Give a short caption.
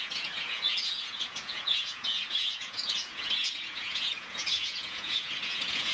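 A flock of caged budgerigars chattering and chirping continuously.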